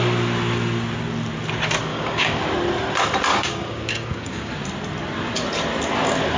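Plastic bubble wrap rustling as it is spread across a wooden tabletop, with a handful of sharp plastic clicks and knocks a little past halfway as a toy gun is handled and set down on it. A steady low hum runs underneath.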